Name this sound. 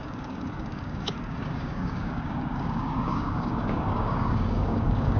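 bicycle ride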